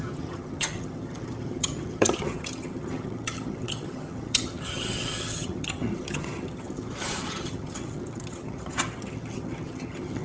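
Close-up chewing of chicken wings: scattered wet mouth clicks and smacks, about a dozen sharp ones at uneven intervals, over a low steady hum.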